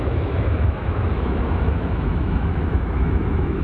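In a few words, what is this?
jet engine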